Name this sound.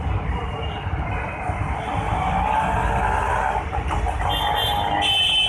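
traffic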